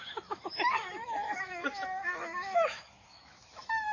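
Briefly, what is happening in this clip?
A dog howling and whining in long, wavering cries that slide slightly down in pitch, with quick runs of short yelps between them.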